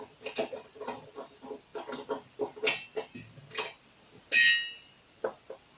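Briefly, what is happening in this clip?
Small clicks and ticks of a screwdriver backing brass screws out of a brass bulkhead light fixture.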